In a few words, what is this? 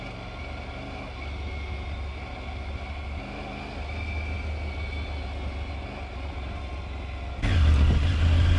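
motorcycle engine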